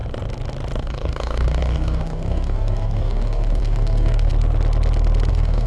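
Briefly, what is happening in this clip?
Cessna 172's piston engine and propeller running at taxi idle, a steady low drone heard from the cabin.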